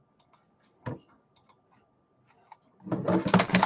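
A few faint, scattered clicks of a computer mouse and keys, one a little louder about a second in. About three seconds in, a loud crackling, rustling noise starts and keeps on.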